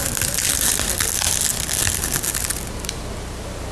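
A dense run of faint crackling clicks for about three seconds, thinning out, with one last click a moment later.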